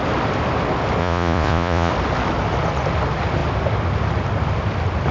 大屯溪, Tamsui Dist., New Taipei City - Stream to the sea
On the coast, Sound of the waves, Stream to the sea
Zoom H2n MS+XY
New Taipei City, Tamsui District, 21 November 2016